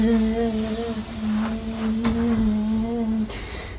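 A child humming one steady low note through closed lips, a buzz imitating a wasp; it breaks off about three and a half seconds in.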